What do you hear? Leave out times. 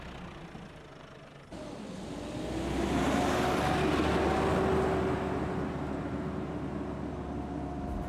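Four-wheel-drive ute driving past on a dirt bush track, engine running and tyres on loose dirt.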